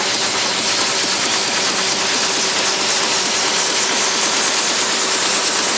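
Trance track in a breakdown: a steady wash of white noise with a held mid-range tone and no kick drum or bass.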